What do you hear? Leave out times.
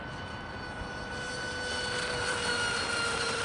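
Triton RC speedboat running fast across the water: a steady high motor whine with the hiss of its spray. It grows louder as the boat nears.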